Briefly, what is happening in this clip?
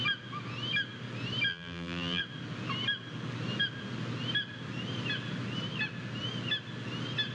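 A young Japanese golden eagle calling over and over.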